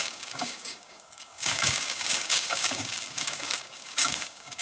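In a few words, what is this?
undergrowth rustling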